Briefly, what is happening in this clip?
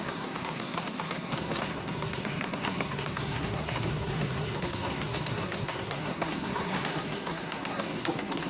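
Hooves of two gaited horses (Tennessee Walking Horse type) beating rapidly and evenly on asphalt at a fast singlefoot gait, a quick stream of clip-clops, over a steady low hum.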